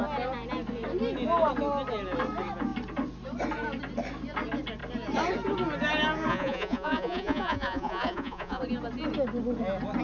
reaction apres le documentaire sur anta
un an aprés le tournage anta une femme entre deux monde retour à dinangourou pour visionner le film
avec anta
Mopti, Mali